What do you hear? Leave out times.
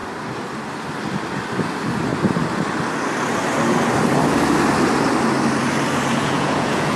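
Street traffic.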